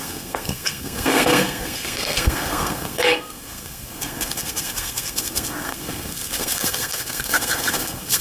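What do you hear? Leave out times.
Clicks and knocks of a paint jar and a plastic stencil being handled on the work table.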